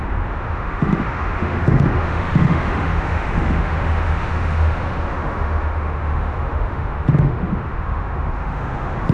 Machelen, Belgium - Vilvoorde viaduct
Below the Vilvoorde viaduct. Sound of the traffic. It's not the most beautiful place of brussels, its quite aggressive and hideous.